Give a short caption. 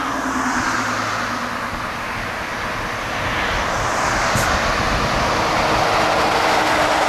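A truck driving past.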